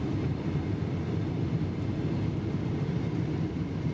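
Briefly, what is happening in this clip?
Cabin noise of a Boeing 747-400 during landing, heard by the window over the wing: a steady deep rumble of engines and rushing air.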